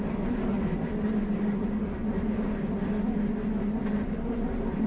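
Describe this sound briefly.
Passenger train running along the line.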